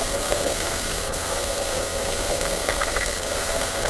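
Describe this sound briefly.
Muffled underwater sound from a camera in a waterproof housing: a steady low rumble with faint gurgles and scattered short clicks.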